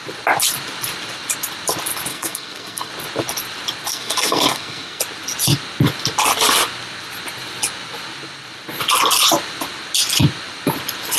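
Cardboard box of trading-card packs being opened and emptied by hand: irregular rustling, crinkling and clicks of cardboard and pack wrappers, with a few louder crinkling bursts near the middle and towards the end.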